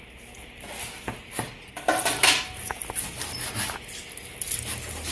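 Kitchen knife cutting through grilled jerk pork and knocking on a cutting board: a few scattered short knocks, with a brief scrape a little over one and a half seconds in.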